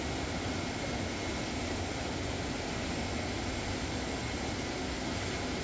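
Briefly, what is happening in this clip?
Steady, loud rushing noise of a seafood processing line: water spraying from overhead nozzles onto crab baskets on a stainless-steel conveyor, with machinery running under it. A faint steady high whine runs through it.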